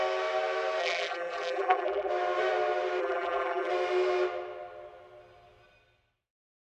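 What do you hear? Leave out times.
Multi-chime steam locomotive whistle blown in two long blasts, a steady chord of several tones with a hiss of steam.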